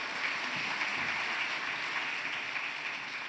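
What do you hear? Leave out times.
Audience applauding.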